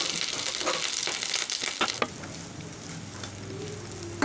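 Curry leaves frying in hot oil in a kadai, crackling and spitting with many sharp pops for about the first two seconds, then a quieter sizzle as onion rice is stirred with a metal spatula, with one short louder burst near the end.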